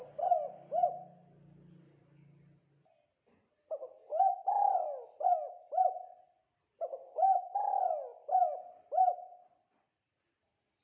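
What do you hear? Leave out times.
Spotted dove (tekukur) cooing.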